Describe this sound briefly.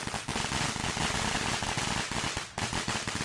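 Dominator brand fountain firework spraying.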